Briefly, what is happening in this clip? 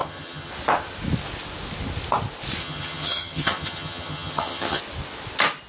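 Metal hand tools working nails out of EPAL pallet boards: irregular metallic clinks and taps of a steel bar or punch struck on the nails and wood, with knocks and scrapes as wooden blocks are moved.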